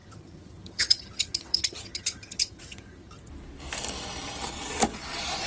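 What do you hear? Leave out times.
A utility knife slits packing tape along a cardboard box, with scattered clicks and scrapes of handling.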